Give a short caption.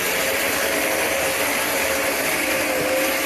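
H0-scale model locomotive running on the layout with Silberling coaches.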